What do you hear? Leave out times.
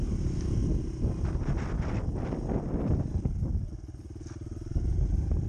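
Honda CRF100F dirt bike's small four-stroke single-cylinder engine running under throttle, its revs repeatedly climbing and dropping back.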